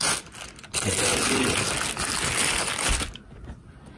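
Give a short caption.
Thin clear plastic wrapping crinkling and rustling in irregular bursts as it is handled and pulled off a knife.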